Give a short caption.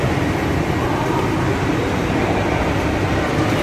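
Steady low rumbling hum with a constant level, the background noise of a large indoor building.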